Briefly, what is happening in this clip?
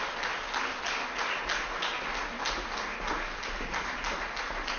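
Audience applauding.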